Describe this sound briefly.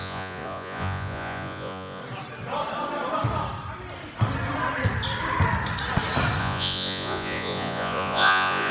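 Basketball bouncing off a hardwood-style gym court during play, with repeated dribbles and impacts, players' footsteps and voices calling out, all echoing in a large gym.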